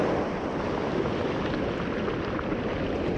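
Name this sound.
waves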